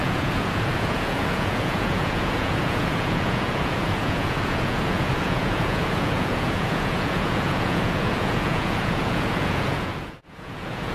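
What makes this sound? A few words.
noise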